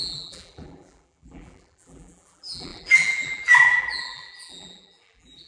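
A dog barking twice in quick succession about three seconds in, over steady footsteps on a laminate floor.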